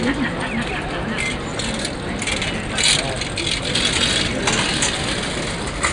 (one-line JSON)
{"title": "admiralstraße: admiralbrücke - weekend evening soundwalk Admiralsbrücke", "date": "2010-06-05 20:55:00", "description": "given nice weather, this place is pretty crowded by all sort of people hanging around until late night. famous pizza casolare is just around the corner.", "latitude": "52.50", "longitude": "13.42", "altitude": "37", "timezone": "Europe/Berlin"}